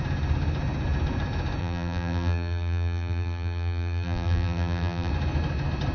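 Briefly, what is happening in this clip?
Hydraulic power unit for container lifting jacks running steadily, electric motor and pump driving the jacks to raise the container, with a low rumble and a thin whine.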